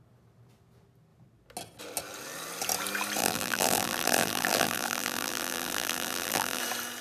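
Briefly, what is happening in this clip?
Electric hand mixer switched on with a click.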